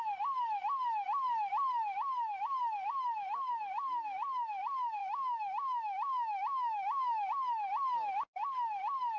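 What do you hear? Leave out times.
Indian police siren sounding continuously in fast rising-and-falling sweeps.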